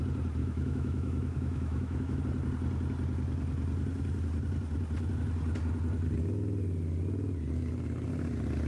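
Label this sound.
motorcycle engine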